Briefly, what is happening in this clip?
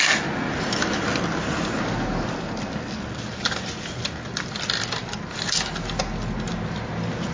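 Hands handling the wiring and circuit board of an opened Philips D6350 cassette recorder.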